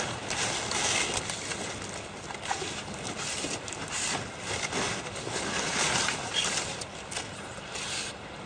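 Close rustling and crackling of clothing and gear against the microphone as a long pole rod is handled, with a few sharp clicks. It stops about eight seconds in.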